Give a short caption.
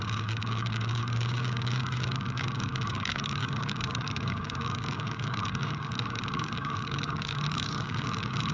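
Steady rolling noise of a bicycle on packed snow, picked up by a camera mounted on the bike, with a few sharp clicks from rattles over bumps in the later part.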